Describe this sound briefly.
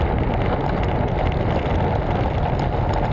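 Wind rushing over a handlebar-mounted action camera's microphone while a road bike rolls along at speed: a steady, loud, unbroken rush.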